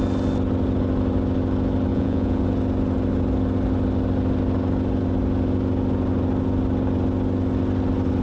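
Enstrom helicopter in cruising flight: steady drone of engine and rotor with a constant low hum, unchanging throughout.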